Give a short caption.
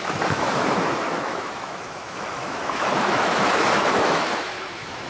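Small sea waves breaking and washing up onto a gravelly beach.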